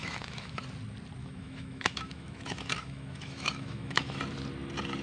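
Handheld metal detector over freshly hoed soil, giving a low steady hum that grows stronger near the end, with a handful of sharp clicks. It is signalling buried metal, which turns out to be an old tin can.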